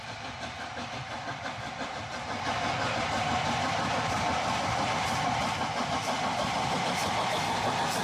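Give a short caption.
LNER A4 Pacific No. 60007's three-cylinder steam exhaust beating rapidly as the locomotive approaches under steam, growing steadily louder.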